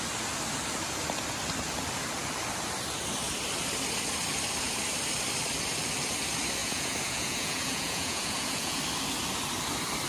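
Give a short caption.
Steady rush of a waterfall and rocky stream, an even hiss of falling and running water that shifts slightly in tone as the microphone moves.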